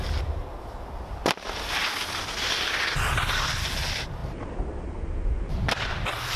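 Wind rumbling on the camera microphone while skis scrape across packed snow, with a hiss of snow that peaks as the skier reaches the jump. Two sharp cracks cut through, one about one and a half seconds in and one near the end.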